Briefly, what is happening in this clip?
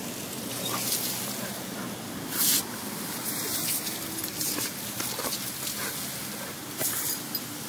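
Garden hose nozzle spraying water in a steady hiss and spatter while a dog bites at the stream, with a few louder splashes.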